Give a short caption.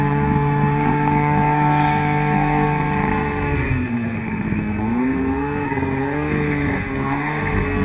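Snowmobile engine running under throttle.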